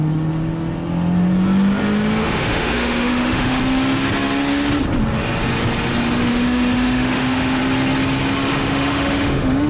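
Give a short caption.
Turbocharged Honda B16A2 1.6-litre inline-four pulling at full throttle, heard from inside the cabin.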